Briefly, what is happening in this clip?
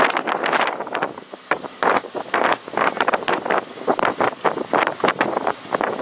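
Wind buffeting the microphone, a dense irregular crackle and rumble.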